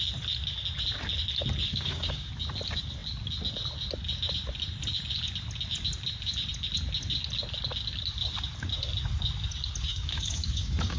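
A steady, high-pitched chorus of calling swamp animals, pulsing rapidly, over a low rumble, with scattered short clicks.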